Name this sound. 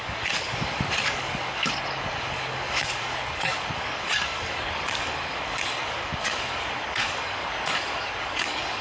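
hoe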